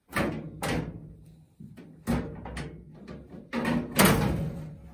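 A series of sharp metal knocks and clunks, about five loud ones, each ringing briefly: sheet-metal parts of a parts washer being handled and set in place.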